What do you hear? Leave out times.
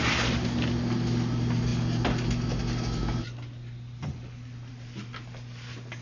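Room tone with a steady low electrical hum and a few scattered knocks.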